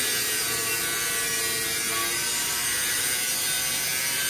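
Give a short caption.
Metabo flat-head angle grinder grinding the steel trailer frame clean, preparing it for welding. It runs continuously.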